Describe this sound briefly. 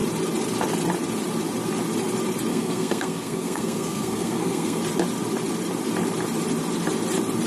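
Diced pork and mixed vegetables frying in a nonstick pan: a steady low rushing noise with a few faint pops.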